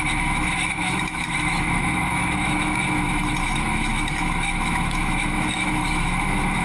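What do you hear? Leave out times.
Off-road race truck's engine running hard at fairly steady revs, heard loud and close from an onboard camera, with constant rumble and noise from the truck.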